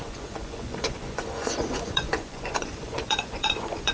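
Metal spoon scraping and clinking against a glass bowl while scooping rice: scattered light clicks, with a few sharper ringing clinks about three seconds in.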